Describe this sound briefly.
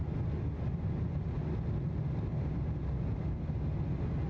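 Cabin noise inside a Boeing 777-200 on the ground: a steady low rumble with a faint engine whine above it.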